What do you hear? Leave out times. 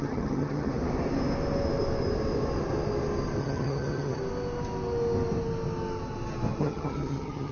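Tokyo Metro 7000 series electric train heard from inside the car: the whine of its Hitachi IGBT inverter and traction motors falls slowly in pitch as the train slows. Underneath is a steady wheel-and-rail rumble, with a few sharp rail-joint clicks.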